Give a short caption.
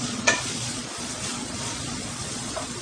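Chopped onions sizzling steadily in hot oil in a nonstick pan while a wooden spatula stirs them, being sautéed until light brown.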